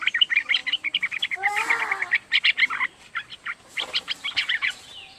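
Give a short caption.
Young yellow-vented bulbul (trucukan) singing: a few bubbly whistled notes.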